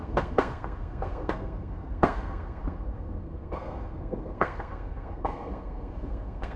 East Garfield Park, Chicago, July 4th fireworks - July 4th fireworks
fireworks, July 4th, illegal, celebration, explosive, Chicago
IL, USA, 4 July 2010, 20:54